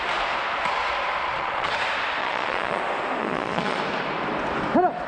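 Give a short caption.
Ice hockey skates gliding and carving on rink ice during play, a steady hiss of blades and rushing air at a helmet-mounted microphone.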